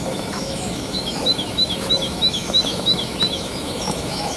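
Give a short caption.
Songbirds singing in woodland.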